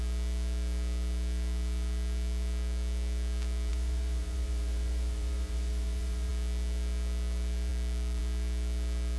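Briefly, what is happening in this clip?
Steady electrical mains hum, a low buzz with a ladder of overtones, over faint hiss, unchanging throughout; no sound from the filmed scene is heard.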